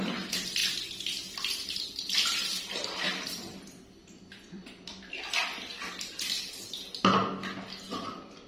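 Water splashing and dripping onto a tiled floor as a wet baby monkey is scrubbed by hand, in irregular splashes with short pauses.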